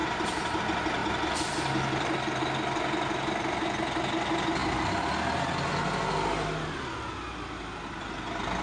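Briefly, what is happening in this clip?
A city transit bus's diesel engine running with a steady drone and whine.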